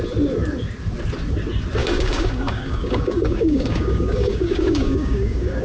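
Pigeons cooing: low, warbling coos repeating and overlapping, with a couple of sharp clicks about two seconds in.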